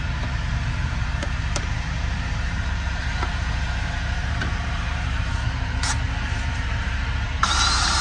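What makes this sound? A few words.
grease gun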